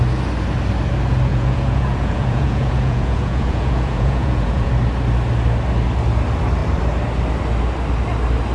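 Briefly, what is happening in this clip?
Steady low drone of river boat engines, with an even wash of wind and water noise over it.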